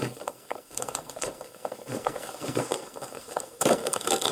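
Stiff cardboard advent-calendar window being pried and torn open, giving irregular scraping and crackling of the card, with a louder crackle about four seconds in.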